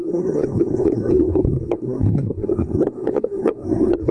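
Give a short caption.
Underwater sound heard through a submerged camera: a steady low hum, with frequent sharp clicks and crackles all through.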